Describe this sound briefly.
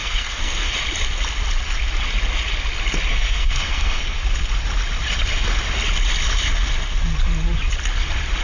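Sea kayak paddled through choppy sea: water splashing and rushing along the hull as the bow cuts through waves and the paddle blades dip, swelling and fading with each wave, over a steady low rumble.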